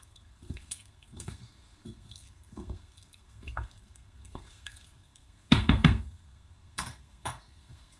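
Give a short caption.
Wooden spoon stirring a chunky stew of root vegetables and lamb in broth in a large pan: irregular wet clacks and sloshes.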